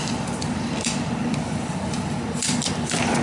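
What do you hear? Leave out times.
Scattered light clicks and taps of a cleaning rod and patch being worked through the chambers of a Colt open top revolver's cylinder held in the hand, as the solvent-wet patch is pushed through each chamber.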